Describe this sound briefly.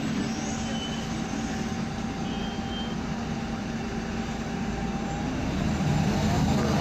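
Inside the cabin of a 2010 MAN Lion's Classic city bus under way: its MAN E2876 CNG engine and drivetrain run with a steady whine from the noisy differential.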